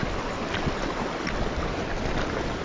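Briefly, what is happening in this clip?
River current rushing steadily.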